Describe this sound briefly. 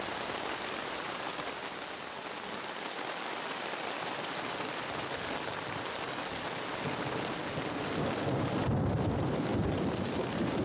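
Heavy thunderstorm rain hissing steadily.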